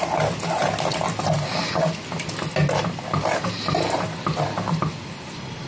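A wooden spatula stirring a watery spinach-and-spice mixture in a nonstick pot: irregular sloshing with light taps and scrapes against the pot. It dies away near the end.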